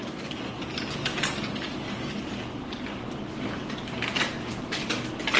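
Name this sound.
aluminium foil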